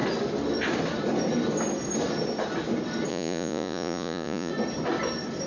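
Moving trolleybus heard from inside: a steady rumble with the electric motor's whine rising at the start, and several sharp rattles and knocks from the body and fittings, the loudest about half a second in.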